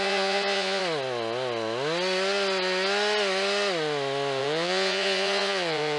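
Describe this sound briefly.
Two-stroke gas chainsaw running at high revs while cutting into the trunk of a beetle-killed spruce to fell it. Its pitch dips repeatedly as the chain bogs down in the wood.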